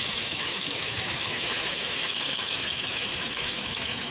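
Soaked dried red chilies sizzling in hot oil with curry leaves and whole spices, a steady hiss.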